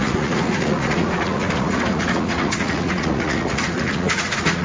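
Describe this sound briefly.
Tooth roller log debarker running: a loud, steady mechanical din with a hum underneath and irregular knocking and clattering of logs against the toothed rollers as the bark is stripped.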